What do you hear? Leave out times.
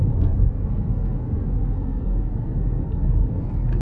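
Road noise inside a moving car's cabin.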